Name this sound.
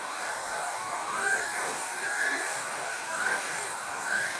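electric drill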